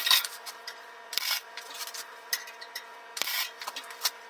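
Short MIG tack welds fixing steel rod hooks onto a steel frame: a handful of brief crackling bursts at irregular intervals over a faint steady hum.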